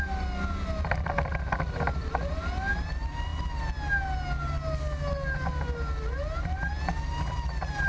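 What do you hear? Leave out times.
Emergency vehicle siren on wail.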